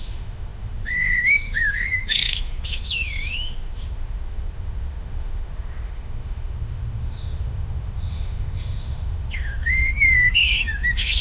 Recording of the singing birds at the Sint Petrus Cementery in The Hague. Equipment used: Tascam DR100-MKlll